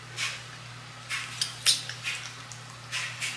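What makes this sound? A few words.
bottle cap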